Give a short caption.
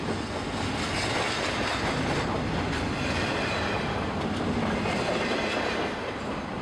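Double-stack intermodal freight cars rolling past at speed: a loud, steady rumble and rattle of steel wheels over the rails, clattering over the joints and swelling as each car goes by.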